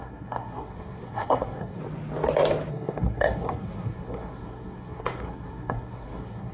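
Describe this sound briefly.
Scissors cutting through the bottom of a small thin plastic container.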